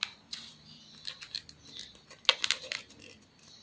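Tailor's chalk drawing a marking line on a fabric face mask, with the fabric handled between strokes: faint, scattered short scratches, most of them in a cluster about two and a half seconds in.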